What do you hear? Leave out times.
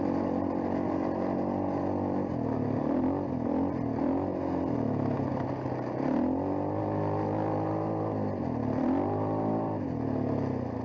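Quad (ATV) engine running under way, its revs dipping and climbing back again several times.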